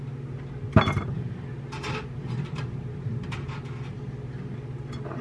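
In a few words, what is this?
dishes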